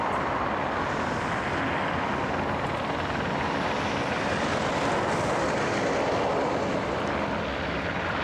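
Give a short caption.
Airbus A400M's four Europrop TP400-D6 turboprop engines running with their eight-bladed propellers turning: a loud, steady drone.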